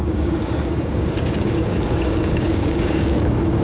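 Steady low machine hum with a faint steady tone over light hiss; no welding arc is running.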